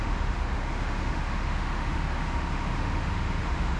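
Car wash air dryers blowing: a loud, steady rush of air with a faint, even whine.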